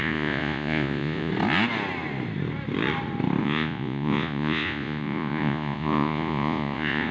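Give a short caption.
Several motocross dirt bike engines revving on track, their pitch rising and falling as the riders open and close the throttle, with overlapping engines at different pitches.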